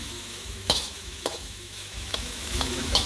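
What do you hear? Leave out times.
Minced pork and chillies sizzling in a hot wok while a metal spatula stir-fries them.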